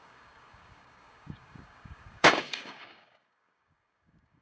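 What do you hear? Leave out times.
A few sharp metallic clicks as the bolt-action Savage Model 10 FCP-K is worked and a round is chambered.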